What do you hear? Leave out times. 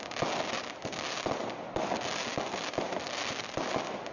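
Fireworks display: a continuous barrage of aerial shell bursts and crackling.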